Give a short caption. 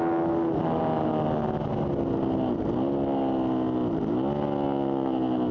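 Ducati superbike's V-twin engine at racing speed, revving up through the gears with a sharp drop in pitch at each upshift. After a long pull it falls away, with quick rev blips on the downshifts.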